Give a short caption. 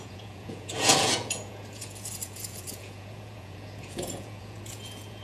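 Brass clock-movement parts clinking lightly as they are lifted out of a pot of shellite and set down on a rag, a few small metallic clicks.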